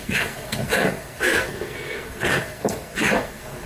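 A person blowing out candles: five short, sharp puffs of breath, one after another.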